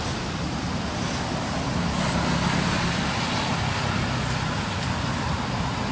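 Steady low hum of a running engine under a noisy outdoor background, swelling slightly about two and a half seconds in.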